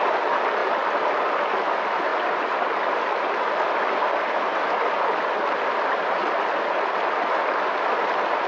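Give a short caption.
Fast-flowing water rushing with a steady, unbroken sound.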